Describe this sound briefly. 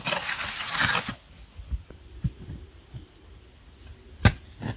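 Footsteps crunching in snow.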